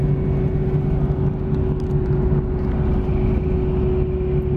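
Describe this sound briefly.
Inside a Scania coach near the rear, cruising on an expressway: a steady engine drone and road noise.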